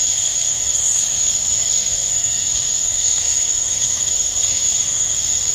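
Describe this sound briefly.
Steady chorus of night insects: a continuous high-pitched trill with a fainter lower band beneath and short chirps repeating above it, starting abruptly.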